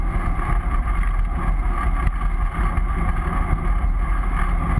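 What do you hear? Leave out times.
Steady wind rush buffeting a GoPro's microphone as a bicycle descends a mountain road at speed, a constant roar with a low rumble.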